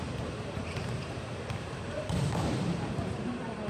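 Volleyballs being hit and smacking the court floor, with a loud pair of smacks a little over two seconds in, over crowd chatter in the hall.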